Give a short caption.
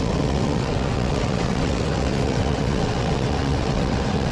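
Blower of a Bryant electric-heat air handler running steadily with its cabinet open, a constant rush of air and motor noise.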